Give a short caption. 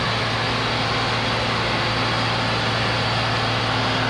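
Self-propelled forage harvester chopping maize, with a tractor and trailer running alongside: a steady heavy diesel drone with a low hum and a constant hiss from the chopping and blowing of the crop.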